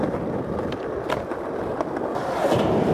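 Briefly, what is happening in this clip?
Skateboard wheels rolling over concrete and tarmac, broken by several sharp clacks as the board is popped and lands tricks.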